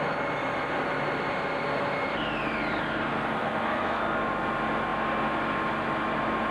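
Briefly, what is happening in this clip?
Production lathes running in a turning shop: a steady din of machine noise with several held whining tones.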